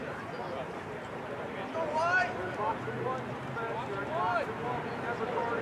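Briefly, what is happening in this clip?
Voices of players, coaches and spectators calling out across an outdoor lacrosse field, with no clear single speaker.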